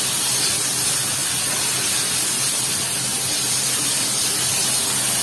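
Steady sizzling hiss of carp frying in oil in a pan.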